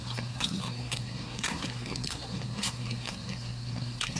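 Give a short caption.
A person chewing mouthfuls of rice and side dishes close to the microphone, with many short, sharp, wet mouth clicks scattered throughout, over a steady low electrical hum.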